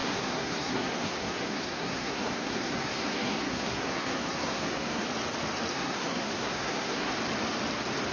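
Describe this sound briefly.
Heavy rain pouring steadily onto a muddy path, puddles and plants: a dense, even hiss that does not let up.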